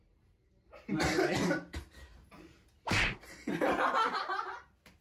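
A single sharp hand slap about three seconds in, struck at a player wearing a helmet. Short breathy vocal bursts come just before and just after it.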